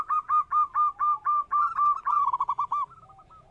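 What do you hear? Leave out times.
Zebra dove (perkutut) singing.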